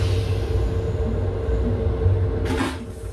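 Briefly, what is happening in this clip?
Metro-North M7 railcar toilet flushing.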